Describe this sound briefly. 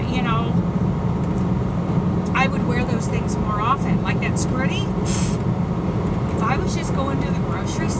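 Steady engine and road drone inside a moving semi-truck's cab, with a woman's voice carrying on over it.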